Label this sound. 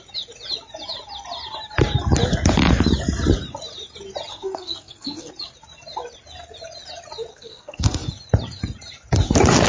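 frying food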